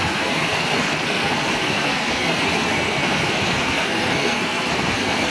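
Heavy rain falling steadily, mixed with vehicles running through floodwater on the road and the splash of the water they push aside.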